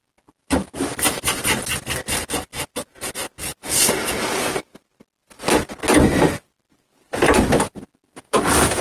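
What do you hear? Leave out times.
Hand chisel work on a wooden post: a wide chisel set and rocked into knife lines across the grain, giving a series of sharp clicks and knocks with short scraping sounds between them.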